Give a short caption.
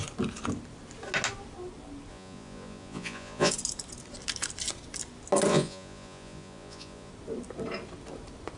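Small handling sounds of a Swiss Army knife and a small tube in the hands: scattered clicks, taps and rustles.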